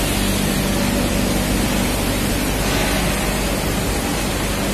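Steady din of running machinery on an engine-valve factory floor: an even hiss with a faint low hum underneath.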